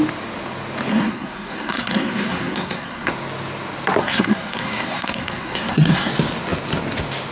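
Hands handling craft materials on a table: scattered rustles, light taps and clicks, with one louder knock about five and a half seconds in.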